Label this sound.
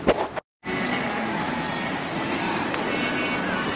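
surf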